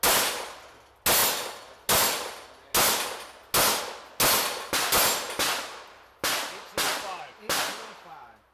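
Glock pistol firing a rapid string of about a dozen shots, unevenly spaced from about a third of a second to a second apart, at a rack of steel plates. The struck plates clang, and the last shot comes about a second before the end.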